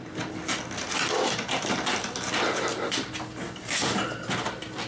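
A kitten clambering over a cardboard-lined wire pen: faint scratching and rustling of claws on cardboard, with one sharp knock about four seconds in.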